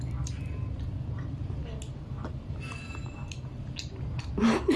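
A child chewing a gummy worm: faint wet mouth sounds and small clicks. Near the end comes a short wordless burst from a child's voice, the loudest sound here.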